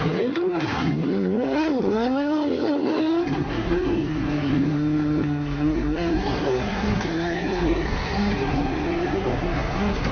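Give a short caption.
Porsche 997 rally car's flat-six engine driven hard, its note climbing under full throttle and dropping sharply at gear changes and lifts, over and over.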